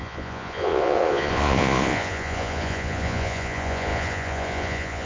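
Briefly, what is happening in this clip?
Amtrak Acela Express high-speed trainset passing close by at speed.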